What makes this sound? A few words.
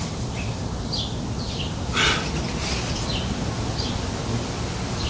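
breathing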